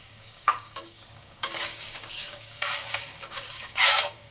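A flat metal spatula stirring and scraping a watery masala mixture against the sides of a stainless steel pan. There are several separate scrapes about a second apart, the loudest near four seconds in.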